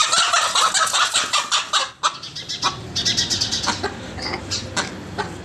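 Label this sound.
chicken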